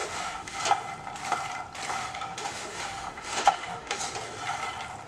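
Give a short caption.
A spatula stirring and tossing puffed lotus seeds (makhana) around a nonstick pan as they dry-roast on a low flame.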